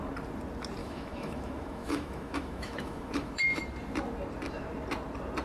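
Scattered light clicks and taps of hard objects, with one sharp clink about three and a half seconds in that rings briefly.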